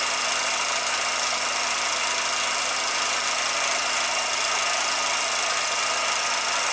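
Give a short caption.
Steady mechanical running noise, an even hiss with a few constant hum tones, unchanging throughout. It is not from the filmed scene, since the footage has no sound of its own.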